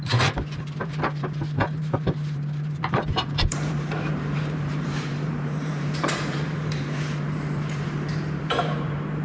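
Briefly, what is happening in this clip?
Scattered clicks, taps and knocks of wood and metal bar clamps being handled and set on a wooden frame on a bench, over a steady low hum.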